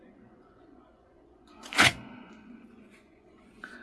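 A clear acrylic stamp being peeled up off a paper postcard: one short sharp tearing rustle about halfway through, with little else heard.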